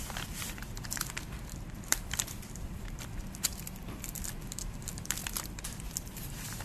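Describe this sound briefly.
A paper envelope and the clear plastic wrapping of small keychains being handled and unfolded by hand: irregular rustling and crinkling with sharp crackles throughout.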